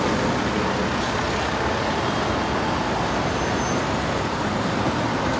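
Steady street traffic noise: a constant rumble of road vehicles with no distinct events.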